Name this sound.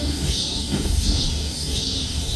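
wildlife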